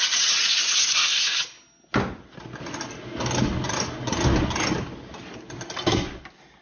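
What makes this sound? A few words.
air jet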